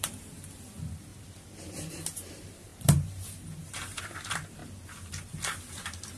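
Plastic toy train track sections being snapped together and pushed into place by hand: sharp clicks, the loudest about two and a half seconds in, followed by a run of lighter clicks and scraping.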